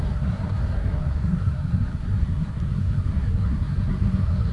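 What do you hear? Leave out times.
Low, steady engine noise of motorbikes inching through a traffic jam: the rider's Honda Scoopy 110 single-cylinder four-stroke scooter and the scooters packed around it.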